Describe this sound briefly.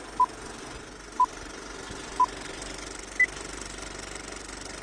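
Old-film countdown leader effect.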